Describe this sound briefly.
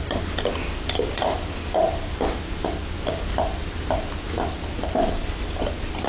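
A dog chewing and gnawing on a golf ball held between its paws: irregular small clicks and taps of teeth on the hard ball, with a few sharper, louder clicks.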